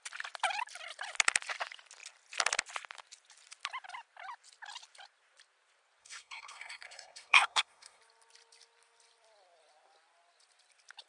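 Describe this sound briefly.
Water splashing and sloshing in short, irregular bursts as a person wades and gropes with their hands in shallow river water.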